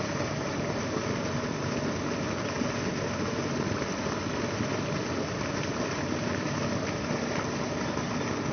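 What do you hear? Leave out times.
A steady motor drone with a faint hum running through it, unchanging in level.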